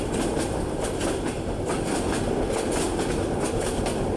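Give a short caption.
Train running steadily along the track, its wheels clattering continuously over the rails, heard from on board.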